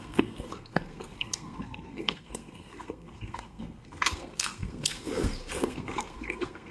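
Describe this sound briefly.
People eating crispy fried chicken and tteokbokki close to the microphone: crunching bites and chewing, with scattered clicks of chopsticks on bowls.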